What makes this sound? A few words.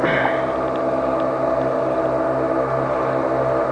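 motor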